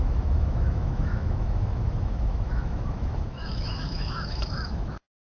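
Outdoor woodland ambience: a steady low rumble, with birds calling about three and a half seconds in, a thin high whistle held for about a second over a few shorter, lower calls. The sound cuts off suddenly near the end.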